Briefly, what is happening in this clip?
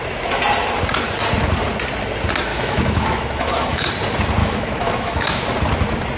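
Automatic round-bottle labeling machine running: a steady mechanical hum from the conveyor and label head, with irregular sharp clicks and clinks as glass jars pass through.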